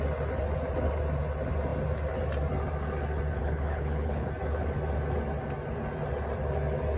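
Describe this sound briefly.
Trane Precedent rooftop HVAC unit running.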